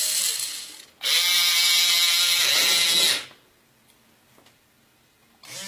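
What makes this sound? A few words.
robot arm motor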